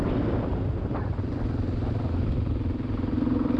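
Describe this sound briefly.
Motorcycle engine running while riding along a track.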